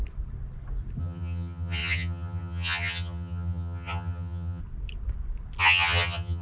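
Shallow seawater splashing and trickling in short bursts, about one and a half, two and a half and five and a half seconds in, the last the loudest, as gloved hands move a cornetfish at the surface. A low steady rumble lies underneath.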